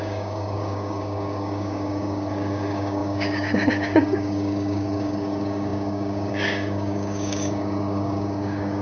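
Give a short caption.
Domestic stairlift's electric drive motor running steadily as the chair travels down the staircase rail, a constant electric hum.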